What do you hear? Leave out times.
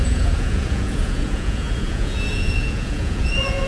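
Busy city road traffic: a steady low rumble of passing vehicles.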